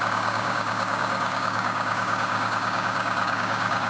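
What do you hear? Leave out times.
Detroit Diesel 8V71 two-stroke V8 diesel of a 1968 GMC PD-4903 Buffalo coach idling steadily, heard up close at the open engine bay.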